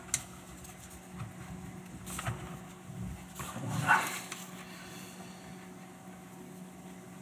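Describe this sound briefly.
Handling noise from a large telephoto lens in a neoprene cover being turned in the hands.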